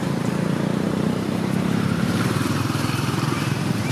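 Steady low drone of a motor engine running in the background.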